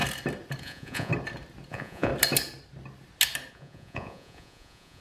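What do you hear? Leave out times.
Wavy snap ring being worked into its groove in a 47RE transmission's steel forward clutch drum: irregular metallic clicks and clinks of steel on steel, some ringing briefly.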